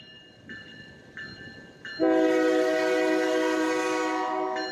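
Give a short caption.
Iowa Interstate diesel locomotive's air horn sounding as the train approaches.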